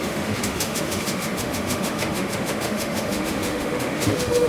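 Puppy scratching at an itchy new collar: faint runs of quick scratching clicks, several a second, over a faint steady hum.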